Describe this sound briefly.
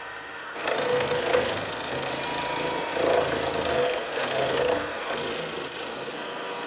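Wood lathe spinning a resin-stabilised plywood disc while a turning tool cuts into its face.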